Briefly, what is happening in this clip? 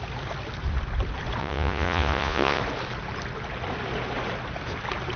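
Low, steady engine hum of boat traffic on the fjord.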